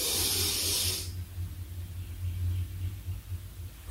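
A breath drawn in through the nose for about a second, then held: near silence with only a low steady hum.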